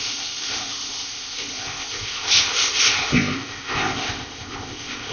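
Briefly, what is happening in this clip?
Gloved hand scrubbing a glass shower door, a rubbing, scraping sound in uneven strokes as water stains are worked off the glass.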